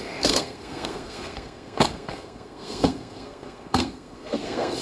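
A few short, sharp knocks and clicks, about one a second, from hands and glasses set down on a wooden lectern close to the microphone, over low room noise.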